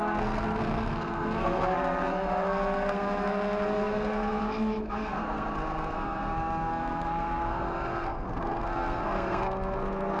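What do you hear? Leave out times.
Car engine heard from inside the cabin under hard acceleration on track, its pitch climbing steadily through each gear and dropping sharply at every gear change, several times over.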